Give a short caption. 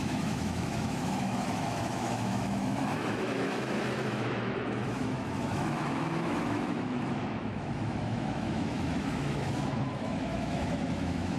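Monster truck engine running loud, revving up and down as the truck drives, its pitch rising and falling throughout.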